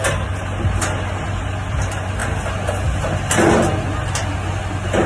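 A few short clanks and knocks of hands, tools and hardware against the metal SCR catalyst housing of a truck's exhaust aftertreatment, the loudest about two-thirds of the way in, over a steady low hum.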